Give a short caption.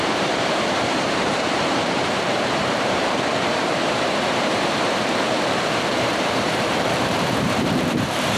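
Steady rushing of water pouring over the river dam.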